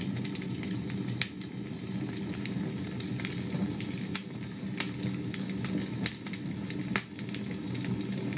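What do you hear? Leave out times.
Campfire crackling: irregular pops and snaps of burning wood over a steady low rumble.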